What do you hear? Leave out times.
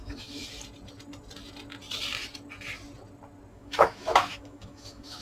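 Glossy paper pages of a large hardbound book being turned and pressed flat by hand: soft rustling and sliding of paper.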